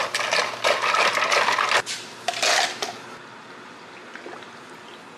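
Ice cubes clinking and rattling in a plastic cup as an iced tea is stirred with a long spoon, busy for about two seconds, then one more short burst before it stops about two and a half seconds in.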